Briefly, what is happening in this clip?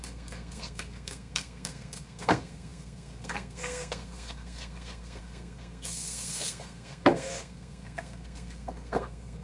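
Two short hisses of clipper-blade coolant spray with scattered clicks and taps of grooming tools.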